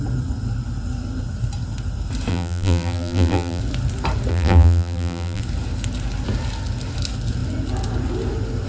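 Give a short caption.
Burger buns toasting in butter on a hot nonstick tawa, a soft steady sizzle. Light knocks and taps as the bun halves are set down and pressed.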